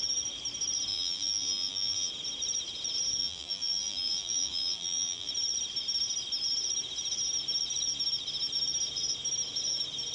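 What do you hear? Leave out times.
Chorus of crickets trilling steadily, a continuous high-pitched ringing in two even bands.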